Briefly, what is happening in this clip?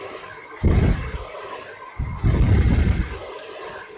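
Hair dryer blowing steadily while hair is blow-dried to set the style.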